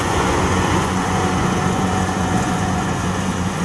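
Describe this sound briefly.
Yanmar combine harvester's diesel engine running steadily, growing fainter as the machine moves off across the field.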